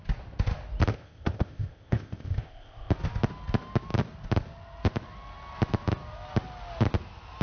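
Aerial fireworks shells bursting overhead in a dense, irregular barrage, about three sharp bangs a second.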